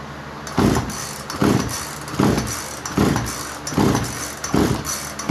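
Poulan Pro PP4218AVX chainsaw pulled over on its recoil starter during a compression test: starting about half a second in, six quick, evenly spaced pulls, each turning the two-stroke engine over against a compression gauge in the spark plug hole, without firing.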